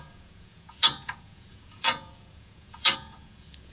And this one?
Sound effects > Objects / House appliances
Wall clock tick from an old pendulum clock. The clock was made from scavenged parts by a Northumbrian miner and is known as a "wagadawa" (wag on the wall). Recorded using a Zoom H5 Studio and FEL Clippy XLR microphone.